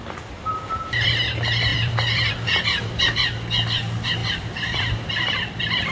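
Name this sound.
windshield wiping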